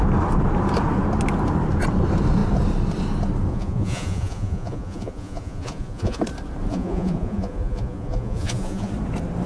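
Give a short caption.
Car driving slowly on city streets, heard from inside the cabin.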